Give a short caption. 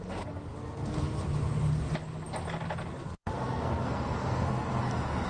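City bus running, heard from inside the bus: a low steady engine drone with a few rattles.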